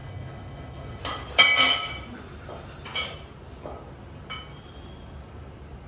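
Steel parts of an elevated dog cot clinking and knocking as they are handled: one loud ringing clank about a second in, then a few fainter clinks. A low steady hum runs underneath.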